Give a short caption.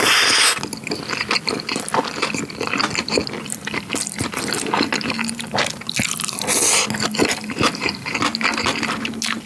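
Close-miked eating sounds.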